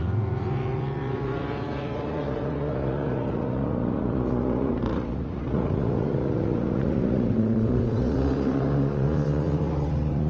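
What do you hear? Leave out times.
Vintage race car engines passing one after another, among them an open Cobra-style roadster and a Porsche 911-based race car. The engine notes fall in pitch early on.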